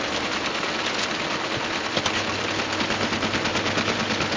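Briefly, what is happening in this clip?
Toko 810 small sheet-fed offset printing press running at speed, a fast, even mechanical clatter as it feeds and prints paper sheets.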